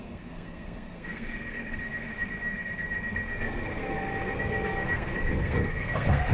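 Elizabeth line Class 345 train's door-closing warning: a rapid high-pitched beeping that starts about a second in and runs until the doors thud shut near the end.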